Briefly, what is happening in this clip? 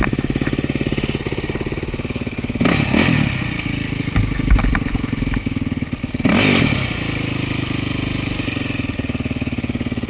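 Yamaha YZ400F dirt bike's four-stroke single-cylinder engine running.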